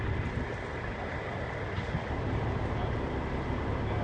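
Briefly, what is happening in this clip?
Heavy tow trucks' diesel engines idling steadily: a low, even hum with a thin steady tone above it.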